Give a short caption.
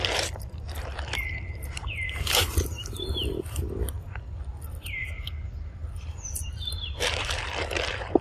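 A long-tailed macaque biting into and chewing a ripe mango, with sharp bites now and then. Birds chirp throughout with short, repeated falling calls.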